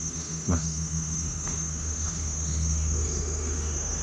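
A gong rubbed with the palm hums with a deep, steady tone, and a second, higher tone joins about three seconds in. By local legend, a gong that sounds out this way means a wish will come true. A steady high insect drone runs underneath.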